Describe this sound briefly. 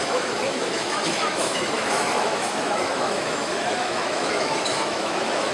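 Wood lathe spinning a large bowl blank while a gouge cuts into it, peeling off continuous ribbons of shavings: a steady dry cutting noise over the lathe's running, with people talking in the background.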